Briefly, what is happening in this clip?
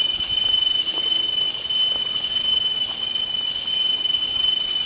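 Cicadas calling in chorus: a loud, steady, high-pitched whine.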